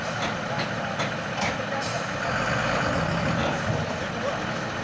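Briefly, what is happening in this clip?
Eicher tipper truck's diesel engine running while its hydraulic hoist raises the body to tip out a load of soil.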